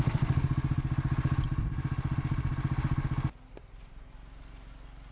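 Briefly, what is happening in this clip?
Prototype snowmobile's 13 hp four-stroke engine running under load through deep snow, its pitch rising and falling as the throttle changes.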